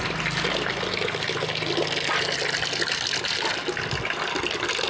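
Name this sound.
water tap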